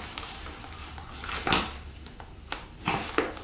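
Black leather ballet flats stepping and shifting on a tile floor: a few soft, irregular taps and scuffs.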